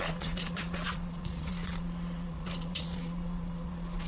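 Cards being handled: a few quick flicks and taps as a card is drawn from the deck and laid on a wooden table, most of them in the first second. A steady low hum runs underneath.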